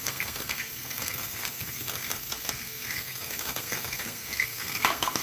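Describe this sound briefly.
LEGO Great Ball Contraption stepper module running: a steady motor whir under irregular clicks and clacks as the marbles knock against each other and against the plastic steps and hopper.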